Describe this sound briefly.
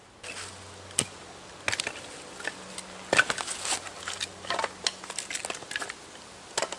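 An axe splitting firewood on a wooden chopping block.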